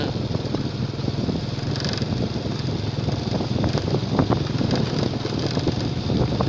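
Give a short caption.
A vehicle travelling along a gravel road: steady engine and road noise with a low rumble.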